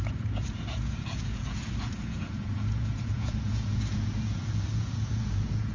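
A Shih Tzu whimpering softly a few times, with a few light clicks, over a steady low rumble.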